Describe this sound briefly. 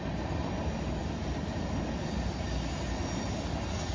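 Freight train cars (hoppers, gondolas and tank cars) rolling past steadily on a curve: continuous wheel-and-rail rumble with clicking wheels and high-pitched wheel squeal from the curve.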